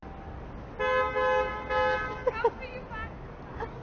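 Car horn honking twice about a second in, a longer blast and then a shorter one, followed by a few short, excited calls from voices.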